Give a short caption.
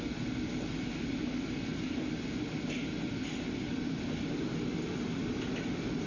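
Gas wok burners and the extraction hood of a commercial kitchen running with a steady, loud rushing noise, with faint clinks of wok utensils.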